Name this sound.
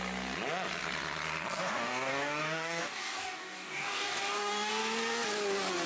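rally car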